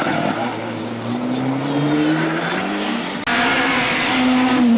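Rally car engines at full throttle: a Subaru Impreza rally car accelerates hard, its engine note climbing steadily. About three and a half seconds in, the sound cuts abruptly to another rally car driving hard, its engine note dipping and rising.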